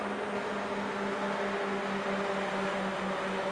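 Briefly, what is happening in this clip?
Diesel-electric locomotive of a commuter train running with a steady droning hum as it passes, over a haze of street traffic noise.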